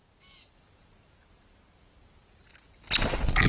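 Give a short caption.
Two faint short bird calls.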